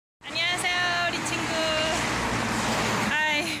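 A car passing on the road, its tyre and engine noise swelling and fading in the middle, under voices talking.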